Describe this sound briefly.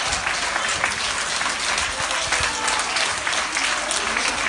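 A crowd of hospital staff applauding, many hands clapping steadily without a break.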